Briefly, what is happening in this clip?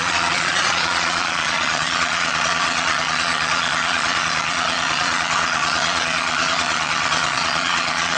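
Yamaha V Star 950's air-cooled V-twin engine idling steadily through aftermarket Freedom pipes, loud and close to the microphone.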